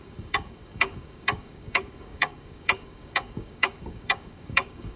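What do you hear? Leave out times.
Table clock ticking: a steady run of evenly spaced, sharp ticks.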